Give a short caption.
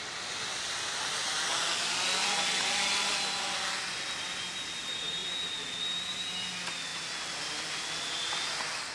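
Four small electric motors and propellers of a homemade quadcopter drone whirring with a high-pitched whine, the pitch wavering and sweeping up and down as the throttle changes.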